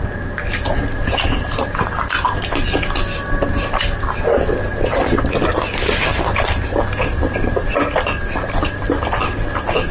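A person biting into and chewing a steamed dumpling in red chili sauce, with irregular wet smacking and clicking mouth sounds.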